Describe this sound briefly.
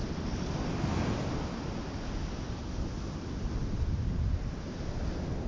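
Ocean waves breaking on a beach: continuous surf noise that swells into louder crashes several times, with wind on the microphone.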